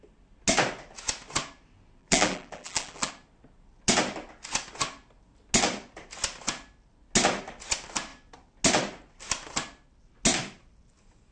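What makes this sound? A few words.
airsoft shotgun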